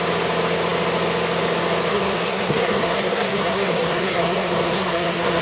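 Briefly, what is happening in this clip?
Rollback truck's Cummins diesel engine and road noise heard from inside the cab while cruising steadily at about 55 mph and 1,500 rpm. It is a steady, even drone.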